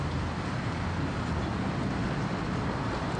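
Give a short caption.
Steady low rumble of road traffic.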